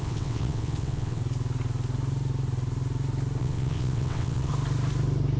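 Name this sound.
vehicle engine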